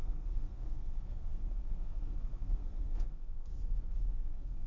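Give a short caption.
Steady low rumble of a vehicle driving along a rough road, with scattered clicks and rattles.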